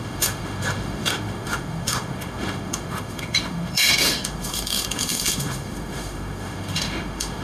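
Close-up crunching and chewing of a raw yardlong bean: a run of crisp crunches a few times a second, with one louder crackle about halfway through.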